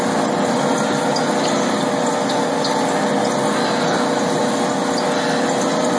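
Aquarium filter pump running: steady water trickle over a constant low hum.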